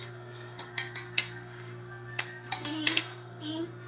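Spoon and fork clinking and scraping against a plate while eating, a scattering of sharp irregular clicks over a steady low hum.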